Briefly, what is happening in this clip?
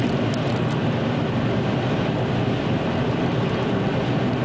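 Cabin sound of a VW Golf GTI's 2.0-litre turbocharged four-cylinder engine cruising at speed: a steady engine drone under loud tyre and wind noise on a wet road.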